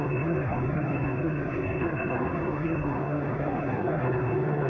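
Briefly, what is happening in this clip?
Camera drone's own motors and propellers running steadily: a constant hum with a high whine over a rushing noise.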